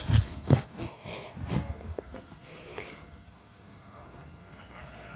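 Insects chirring steadily at a high pitch, with footsteps and rustling through grass and undergrowth in the first couple of seconds.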